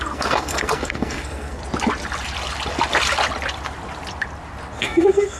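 Water splashing and sloshing in a shallow plastic pool as a miniature piglet climbs in and wades through it, in irregular splashes.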